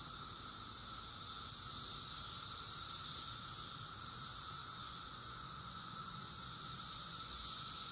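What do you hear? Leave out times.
Chorus of Brood X periodical cicadas.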